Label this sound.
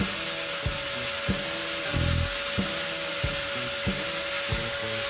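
angle grinder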